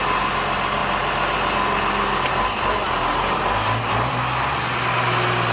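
Blue New Holland tractor's diesel engine running steadily under load as its boom lifts a sack of olives. The engine note rises a little about three and a half seconds in and holds.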